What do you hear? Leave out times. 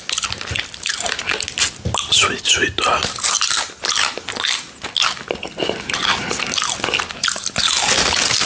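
Close-up crunching of plantain chips being bitten and chewed, a quick, irregular run of sharp crunches.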